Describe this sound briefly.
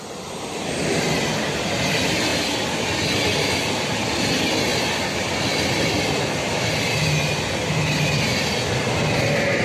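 ČD railjet express train running past at speed.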